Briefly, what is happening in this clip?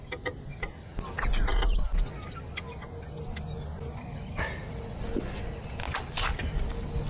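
Tie wire being wrapped by hand onto barbed gate wires to fix a spreader bar in place, heard as scattered sharp clicks and rattles.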